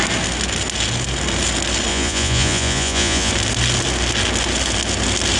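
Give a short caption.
Stick welding arc running overhead: an E7018 5/32-inch rod burning steadily at about 140 amps on a Miller CST 280 inverter. It makes a continuous frying crackle with a few louder pops spread through.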